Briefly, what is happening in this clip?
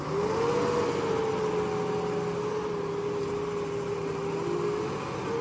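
New Holland 4x4 tractor running with its baler working behind it.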